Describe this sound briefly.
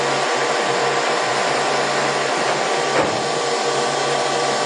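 Warner & Swasey M4630 No. 3 ram-type turret lathe running under power, its geared headstock turning the spindle and 10-inch three-jaw chuck with a steady hum and whine. It sounds smooth and even.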